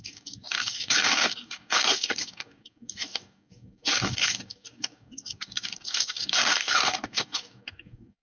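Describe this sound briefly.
Foil trading-card pack wrappers being torn open and crinkled, one pack after another.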